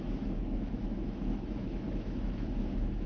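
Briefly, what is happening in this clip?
Car driving on rain-soaked roads: a steady low rumble of engine and tyres.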